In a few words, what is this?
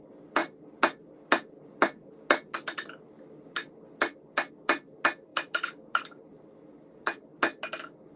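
hammer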